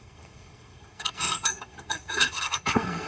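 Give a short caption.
Small metal valve fittings being handled and screwed together.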